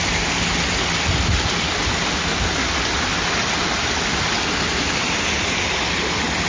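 Steady rushing hiss, even from low to high pitches, with a brief faint low rumble about a second in.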